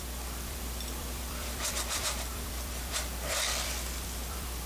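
Sesame seeds shaken from a glass jar over food: a few short rattles about one and a half seconds in, then a longer rustle, over a low steady hum.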